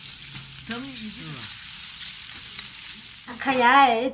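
Food sizzling as it fries in a pan, a steady hiss, with a brief voice about a second in. Near the end a woman starts speaking over it.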